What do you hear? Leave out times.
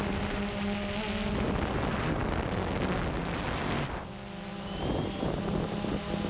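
A drone's electric motors and propellers heard from its onboard camera: a steady whine of several tones over a low hum.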